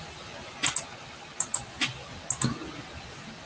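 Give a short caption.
Computer mouse clicking: sharp, irregularly spaced clicks, many in quick pairs, about twenty in all.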